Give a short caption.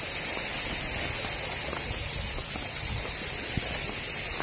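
A steady high-pitched drone of cicadas chirring in the summer trees, with a few faint footsteps on the road.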